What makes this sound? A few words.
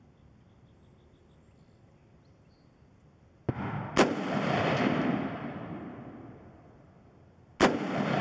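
rifle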